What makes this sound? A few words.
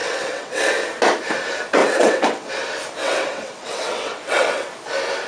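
breathing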